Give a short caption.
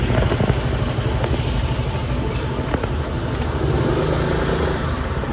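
Road traffic: a motor vehicle engine running with a steady low hum.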